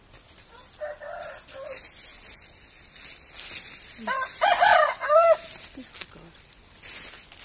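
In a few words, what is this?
rooster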